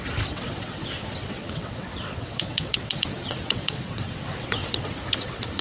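Hard plastic toy fruit and a toy plastic knife knocking together as they are handled: a quick run of five or six sharp clicks about two and a half seconds in, then one or two more single taps.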